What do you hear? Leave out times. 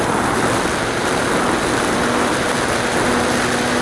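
Model airplane engine and propeller heard from on board in flight: a steady drone under loud wind rush.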